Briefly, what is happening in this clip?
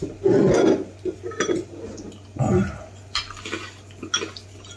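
Metal spoons clinking and scraping against ceramic bowls while eating.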